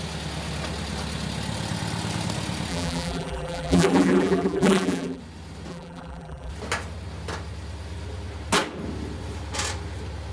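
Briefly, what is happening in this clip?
A vehicle engine running steadily.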